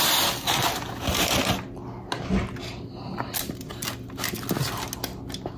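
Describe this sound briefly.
Paper takeout bag rustling and crinkling as tortilla chips are shaken out of it onto the table.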